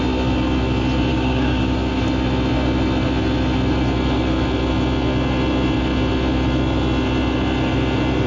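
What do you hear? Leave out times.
Boeing 757-200's Pratt & Whitney PW2000 turbofan at climb power, heard from inside the cabin beside the engine: a loud, steady drone with several constant tones over a low rumble.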